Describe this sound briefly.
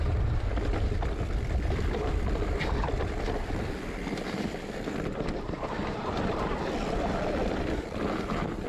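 Electric mountain bike descending a rough enduro trail: tyres rolling over dirt and stones with frequent knocks and rattles from bumps, and wind buffeting the microphone.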